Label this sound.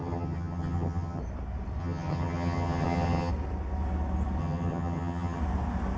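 freight train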